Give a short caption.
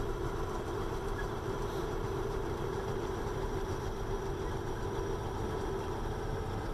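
Mack E9 V8 diesel in a 1989 Mack Superliner running steadily at road speed, heard from inside the cab with road noise.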